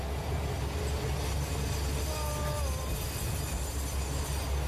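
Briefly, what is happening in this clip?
Red express diesel railcar pulling into the platform and slowing to a stop, its engine and running gear giving a heavy low rumble. There are several brief squeals from the wheels and brakes as it slows.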